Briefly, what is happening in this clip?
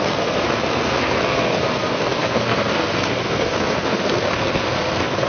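Rain falling steadily, a dense, even hiss of drops striking the wet ground.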